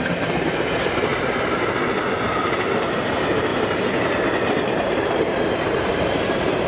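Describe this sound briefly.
Freight train hauled by a DB Class 155 electric locomotive passing close at speed: a loud, steady rush of wheels on rail with the clickety-clack of wagons running over the rail joints.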